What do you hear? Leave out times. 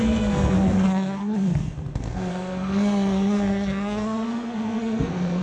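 Rally car engine running hard at high revs.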